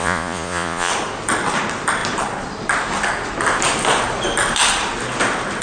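Table tennis rally: the celluloid ball ticking sharply off the paddles and the table, one tick after another about every third of a second.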